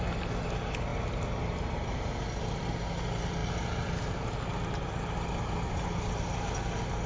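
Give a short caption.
Steady low engine hum under an even haze of wind and water noise.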